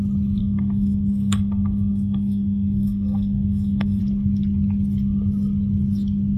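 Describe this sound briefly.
African grey parrot biting and chewing apple: scattered small crisp clicks and crunches from its beak.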